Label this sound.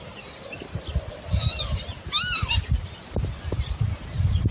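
lapwing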